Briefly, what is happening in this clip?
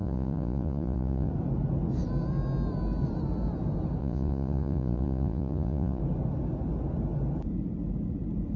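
Steady rumble of a jet airliner's cabin noise in flight, the turbofan engines and airflow heard from inside the cabin by the window.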